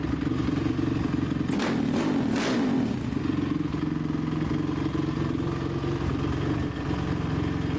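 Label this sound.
ATV engine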